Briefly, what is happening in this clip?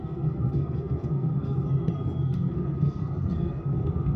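Steady road and engine rumble heard inside the cabin of a moving car.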